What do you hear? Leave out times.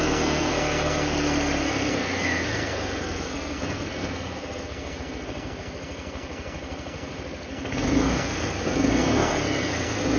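Suzuki Burgman/Skywave scooter's single-cylinder four-stroke engine running with the rear wheel turning off the ground.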